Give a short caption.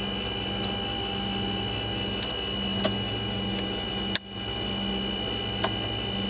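Steady electrical hum of the Avro Vulcan's cockpit systems, with the engines not yet running.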